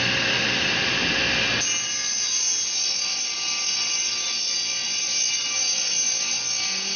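Table saw ripping a 2x4 lengthwise, a continuous cutting sound. About one and a half seconds in it turns to a brighter, hissier tone.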